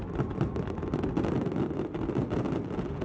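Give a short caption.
Fireworks going off in a dense, continuous barrage, with rapid overlapping bangs and crackling and no pause.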